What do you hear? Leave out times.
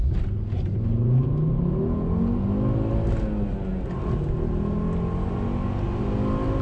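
Volvo S60R's turbocharged five-cylinder, heard from inside the cabin, accelerating hard through the gears of its manual gearbox.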